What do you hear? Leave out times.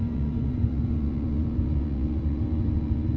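Steady engine drone and hum inside a jet airliner's cabin as it climbs after takeoff.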